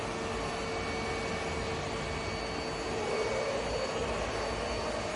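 ILIFE Shinebot W450 mopping robot running as it mops a tiled floor: a steady whirring hum with a thin, constant whine over it.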